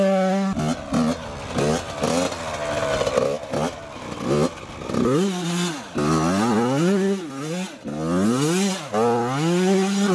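Yamaha YZ85 85cc two-stroke single-cylinder dirt bike engine revving hard. It is held steady for about a second and a half, then revved up and down again and again as the rear wheel spins and slides in loose sand.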